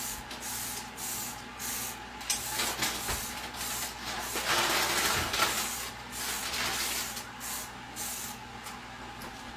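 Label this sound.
wiping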